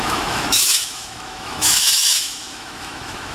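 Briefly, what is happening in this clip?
Diesel train engine running steadily at a railway station.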